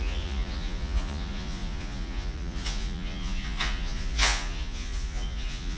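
Footsteps on a wooden floor with a low rumble of camera handling as the camera is carried through the house, and three sharp knocks in the middle, the last the loudest.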